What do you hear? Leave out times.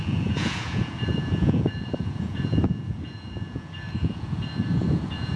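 CSX diesel freight locomotive approaching.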